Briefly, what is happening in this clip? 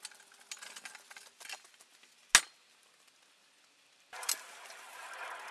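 Old steel floor crane being pulled by its handle over gravel: its frame and small steel wheels rattle and clank.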